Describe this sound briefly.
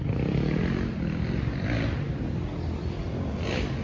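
Dirt bike engines running on the course, their note rising and falling with the throttle over a steady low rumble.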